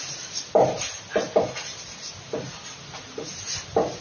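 Dry-erase marker writing on a whiteboard: a faint series of short, separate strokes as letters are drawn.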